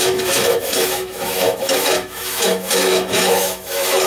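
Long-handled rasp scraping back and forth inside a large metal organ pipe, filing solder drips off the inner wall. The strokes come about twice a second over steady ringing tones from the pipe.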